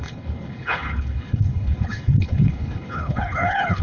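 Domestic fowl calling: a short call about a second in, then a longer crow that rises and falls near the end, over scattered low thumps.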